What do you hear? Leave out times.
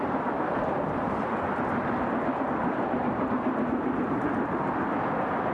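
LMS Princess Royal class 4-6-2 steam locomotive No. 6201 Princess Elizabeth working hard uphill, its four-cylinder exhaust a continuous fast beat.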